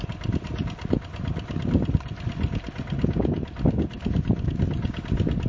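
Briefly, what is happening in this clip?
Single-cylinder diesel engine of a two-wheel walking tractor running steadily with a fast, even knock, pulling a plough through flooded paddy mud.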